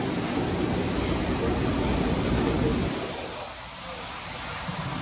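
4000-watt Trumpf L2530 flying-optic CNC laser cutting sheet metal: a steady rushing machine noise, whose low rumble drops away for about a second and a half midway and then returns.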